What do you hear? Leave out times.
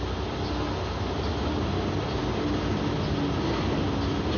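Steady, loud noise of bulk truck loading: dry bulk material pouring down loading chutes into open truck trailers, with the feeding conveyors running.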